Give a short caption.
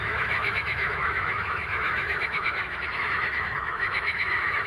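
A dense, continuous chorus of many frogs calling together from the pond, loud and unbroken, a rapid rattling mass of croaks.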